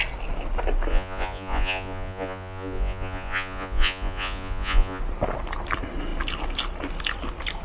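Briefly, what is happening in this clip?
A man chewing and eating with his fingers, close to a clip-on microphone: many small, sharp mouth clicks and smacks throughout. Between mouthfuls his fingers scrape lightly through rice in a ceramic bowl.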